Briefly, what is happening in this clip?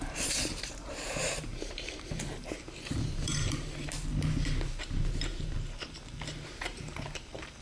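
A person chewing a mouthful of sweet vermicelli (seviyan), with a metal spoon clinking and scraping against a glass bowl now and then.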